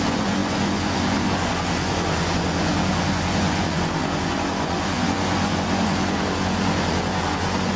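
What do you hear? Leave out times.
Light aircraft's engine, run without its cowling, running steadily with the propeller turning, during the plane's first engine runs.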